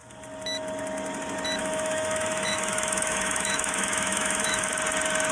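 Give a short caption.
Old film projector running with a rapid clatter, hiss and a steady hum.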